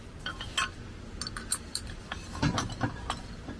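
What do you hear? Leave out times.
Small steel hardware clicking and clinking as gloved hands fit a bolt and washer into a steel mount: an irregular scatter of sharp ticks and knocks.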